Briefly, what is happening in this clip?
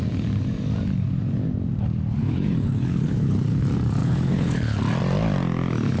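Motocross dirt bike engines revving up and down as the bikes ride the dirt track, the pitch rising and falling with each run of acceleration.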